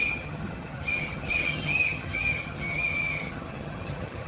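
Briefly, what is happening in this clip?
Short, high whistled notes, each rising and falling in pitch, come in irregular runs with brief pauses.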